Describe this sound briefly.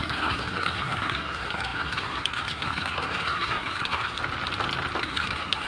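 Heavy rain falling steadily: an even hiss with many fine ticks of drops hitting surfaces.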